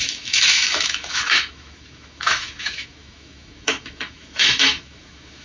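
Pen scratching over paper and sheets of paper being handled on a tabletop, followed by a few short sharp clicks and taps. The loudest is a quick pair near the end.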